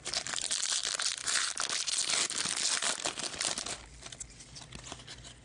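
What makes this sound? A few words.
foil wrapper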